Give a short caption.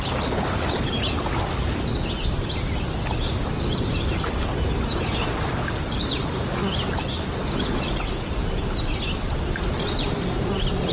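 Outdoor nature ambience.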